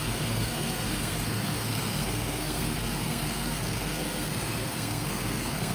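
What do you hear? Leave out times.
Steady sizzling hiss of sliced mushrooms and capsicum frying in oil in a steel pan over a medium gas flame, with a faint low hum underneath.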